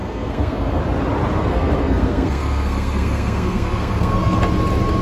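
A vehicle running with a steady low rumble. A thin, steady high tone starts near the end.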